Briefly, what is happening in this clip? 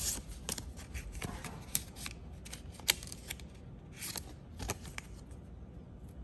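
Paper photo cards and a plastic film card being handled and slid apart.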